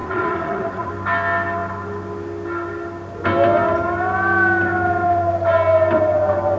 clash of sounds, church bells tolling, my washing machine beeps the end of a spin, low flying propeller aircraft, and the siren test
recorded on a Zoom H5